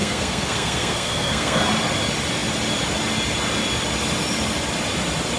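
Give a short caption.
Busellato Optima CNC router running, its head travelling along the bed: a steady mechanical noise with a high whine and a lower hum.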